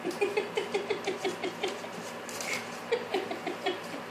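A puppy's paws and claws pattering quickly on a laminate floor as it scampers about, in two quick runs of taps.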